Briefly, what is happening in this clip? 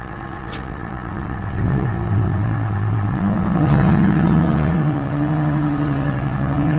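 Large forklift's engine running under load, rising in speed several times as it works the heavy tracked machine, with occasional brief knocks.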